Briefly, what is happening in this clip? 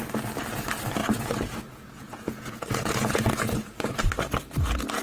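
Wooden stick stirring and folding thick glue slime in a soft plastic cup: a run of small sticky clicks and crackles.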